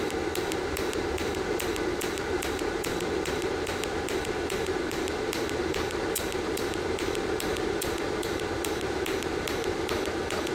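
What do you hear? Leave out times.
Pulse TIG (argon arc) welding arc from an ANDELI TIG-250 series welder on 3 mm stainless steel.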